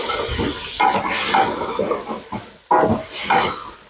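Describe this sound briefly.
A spoon stirring beef and whole spices in a stainless steel pot, scraping and knocking against the metal sides and base again and again.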